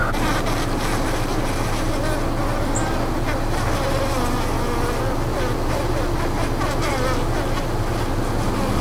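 Honey bees buzzing at a hive entrance: a steady hum of many wings, with individual bees' tones wavering in pitch. One bee's higher hum stands out briefly just after the start.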